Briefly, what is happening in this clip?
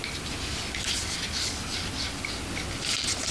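Near-quiet room with faint handling noises from a paint-covered stretched canvas being held and tilted: scattered light ticks and rustles.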